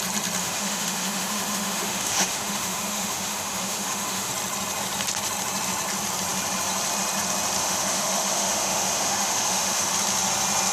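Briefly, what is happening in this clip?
Prusa Mendel i2 3D printer at work, its stepper motors whirring steadily as the print head and bed move through a print.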